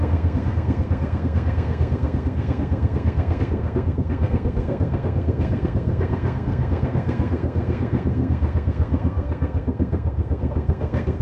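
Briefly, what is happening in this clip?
Track sound of an LHB passenger coach running through a station at speed: a steady wheel-on-rail rumble with rapid, even clickety-clack over rail joints and points.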